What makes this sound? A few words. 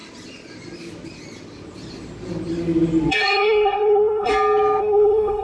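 bell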